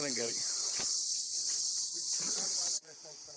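A loud, steady, high-pitched insect chorus that cuts off suddenly about two and a half seconds in, leaving only a much fainter insect hiss.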